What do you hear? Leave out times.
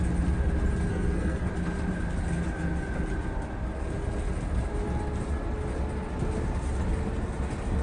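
Tateyama Tunnel Trolleybus running steadily through its tunnel, heard from inside the cabin: a continuous low rumble of the rolling bus with a steady electric whine of several tones that drift slightly in pitch.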